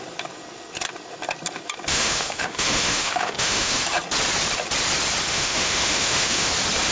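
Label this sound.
angle grinder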